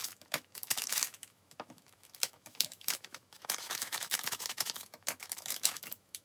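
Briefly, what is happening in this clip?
Thin plastic slime packets crinkling as they are handled and torn open by hand, in irregular spells of crackling with short pauses.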